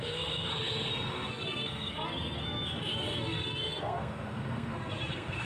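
Roadside traffic noise with background voices. A steady high-pitched tone, like a vehicle horn, sounds from just after the start until about three and a half seconds in.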